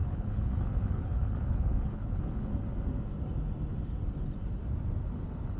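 Wind rushing over the microphone, with the motorcycle's engine and tyre noise beneath it, while riding at road speed.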